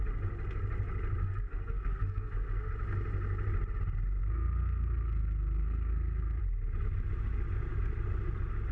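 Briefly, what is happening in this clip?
Honda Grom's small 125 cc single-cylinder engine running while riding in a group of motorcycles, its note rising and falling with the throttle.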